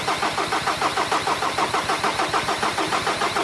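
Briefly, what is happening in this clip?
Reconditioned Ford Ranger 2.2 TDCi four-cylinder diesel being cranked over on the starter with its injectors unplugged, so it turns without firing.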